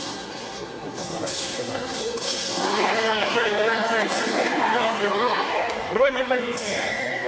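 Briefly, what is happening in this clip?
Voices shouting and echoing in a large sports hall over a kickboxing bout.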